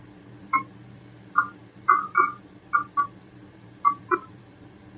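A stylus tapping on a touchscreen board, giving about nine short, sharp clicks, several in quick pairs. The clicks come as a pen colour is picked from the on-screen palette and a few words are written.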